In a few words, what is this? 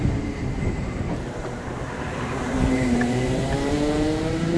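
kart engine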